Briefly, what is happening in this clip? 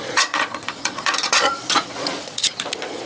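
Irregular metallic clinks and clicks of a socket wrench and a just-removed bolt being handled.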